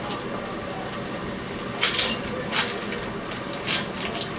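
Yorkshire Terrier puppies scuffling and tugging at plush toys on a fabric rug: a few short rustles and scrapes, the clearest about two seconds in, over a steady low hum.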